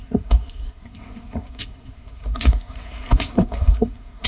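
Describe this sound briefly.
Irregular knocks, clicks and thuds with shuffling in between.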